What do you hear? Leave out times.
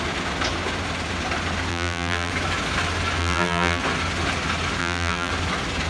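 Tata Hitachi and Kobelco excavators' diesel engines and a stone crushing plant running together: a steady heavy hum with rocks rattling and clattering.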